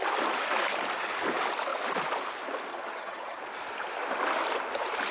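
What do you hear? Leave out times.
A shallow, stony river running.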